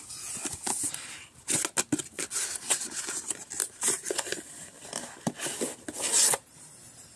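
Small cardboard knife-kit box being handled and opened: scattered clicks, scrapes and rustling, with a sharp click just under two seconds in and a brief tearing rustle a little over six seconds in.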